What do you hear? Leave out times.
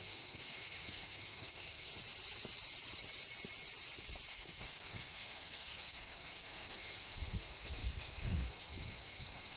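A steady, high-pitched chorus of summer insects, unbroken throughout.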